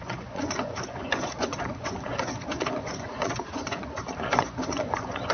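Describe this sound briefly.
Mechanism of a small carved-wood automaton of a banjo-playing bear and a squirrel running.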